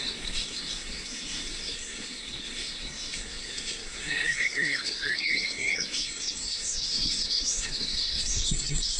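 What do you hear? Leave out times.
Several wild songbirds singing and calling together, with chirps, short sweeping notes and quick trills.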